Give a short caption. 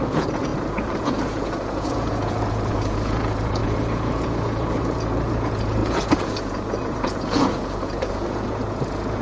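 Land Rover Defender 110's 300Tdi four-cylinder turbodiesel heard from inside the cab, running at a steady drone that strengthens and eases a few times as the truck creeps through deep snow. A few short knocks and clunks are heard over it.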